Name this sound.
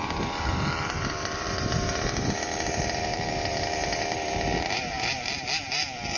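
RC car engine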